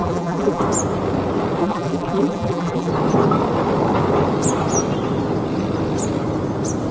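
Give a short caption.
Steady low drone of a distant ATR 72-600 twin-turboprop airliner descending on approach.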